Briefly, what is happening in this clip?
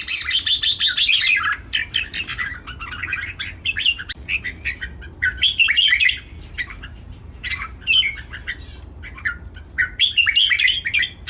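Red-whiskered bulbuls singing.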